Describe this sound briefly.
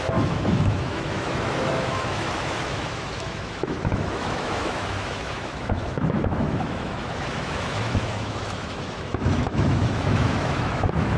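Aerial firework shells bursting overhead.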